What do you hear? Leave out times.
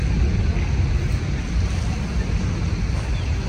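Outdoor morning ambience.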